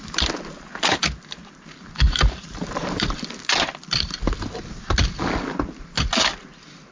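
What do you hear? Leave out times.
Pick and shovel digging into dry, stony ground.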